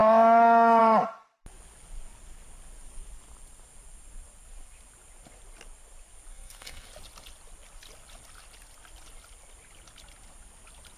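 A cow gives one long moo that cuts off abruptly about a second in. Then water splashes and trickles as a muddy plastic toy is swished by hand in shallow river water, with light scattered knocks that grow busier from about six and a half seconds in.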